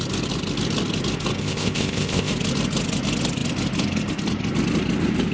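Packard 1M-1242 V-12 marine racing engine, modified to 723 cubic inches with a single-stage supercharger, running steadily on its test stand through open exhaust pipes: a fast, even train of exhaust pulses with no change in speed.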